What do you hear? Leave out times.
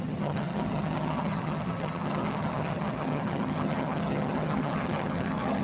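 Engine of a customised early-1950s Ford F-1 pickup running at low speed with a steady rumble as the truck rolls slowly past.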